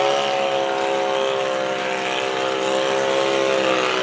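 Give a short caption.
Super stock garden tractor engine revving up sharply as it starts a pull and running flat out under heavy load from the sled.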